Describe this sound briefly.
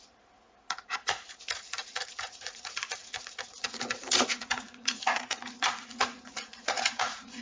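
Hands working on a laptop's underside during reassembly.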